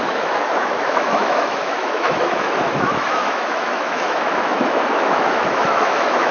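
Small waves washing onto a sandy beach, a steady hiss of surf, with occasional low buffets of wind on the microphone.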